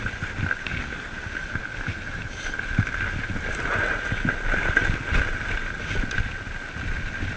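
Fat bike rolling over a packed snow trail: tyre and ride noise with frequent low thumps and knocks from bumps, wind on the microphone, and a steady high tone in the background.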